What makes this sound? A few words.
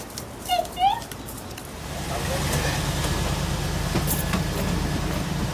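car engine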